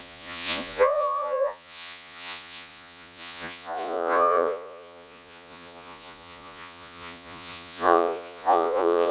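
Dogs yelping and whining: a drawn-out, high yelp about a second in, another around the middle, and a run of yelps near the end.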